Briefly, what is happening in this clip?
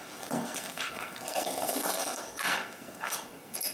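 Small hand tools clinking and rustling in a zippered tool pouch as a hand rummages through it: scattered light metallic clicks and clinks.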